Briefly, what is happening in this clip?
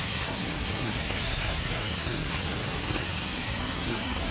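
Steady, even rushing noise of wind blowing over the microphone.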